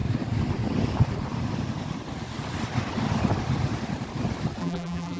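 Gusty wind buffeting the microphone over the wash of lake waves breaking on the shore below.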